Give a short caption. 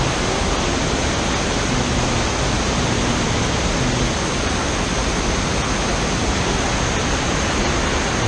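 Steady rush of water pouring over a wide, low waterfall and through shallow creek rapids.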